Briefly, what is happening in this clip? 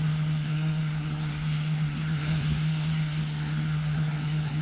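Twin-turboprop Antonov transport aircraft's engines running on the ground as it taxis past close by. A steady low propeller drone carries a faint high turbine whine above it.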